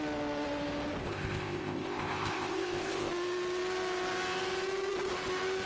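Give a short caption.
Racing motorcycle engine at high revs, heard from onboard over wind rush.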